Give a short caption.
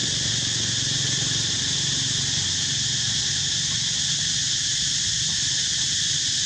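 A steady, unbroken insect chorus: a high shrill in several bands held at constant pitch, with a faint low rumble beneath.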